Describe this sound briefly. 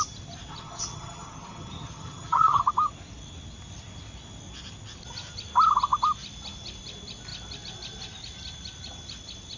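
Zebra dove (perkutut) cooing.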